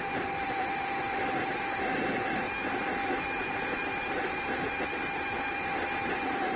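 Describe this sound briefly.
Air blower running steadily, blowing through a homemade 'wolf' whistle exhaust tip made from pipe: a loud, steady rush of air with a held tone in it.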